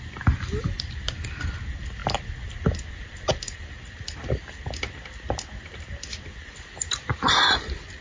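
Fingers handling a small plastic drink bottle with a foil-sealed top: a scatter of light clicks and taps, then a short, louder rustle about seven and a half seconds in.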